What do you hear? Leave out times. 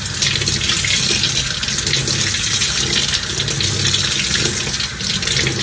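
Water running steadily from a tap into a sink as a sock is rinsed under the stream.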